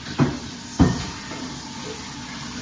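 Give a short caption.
A few small plastic clicks and knocks from a car key blade being pressed and snapped into a replacement key fob shell, over a steady hiss.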